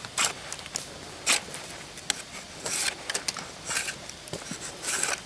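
A knife being worked down the split in a wooden stick to make a skewer: faint, irregular scraping and cracking strokes, roughly one a second.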